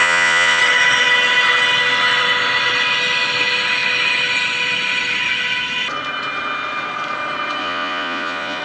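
Factory-fitted DCC sound in a Roco model ÖBB class 1116 Taurus electric locomotive, playing its electric traction whine through the small onboard speaker as the model runs. Several steady high tones fade gently as it moves away. About two-thirds of the way through, they switch abruptly to a different set of tones.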